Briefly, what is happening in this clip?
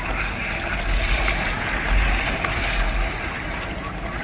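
Kayak paddle strokes splashing and swishing through the water, heard through a helmet-mounted GoPro with wind rumbling on the microphone.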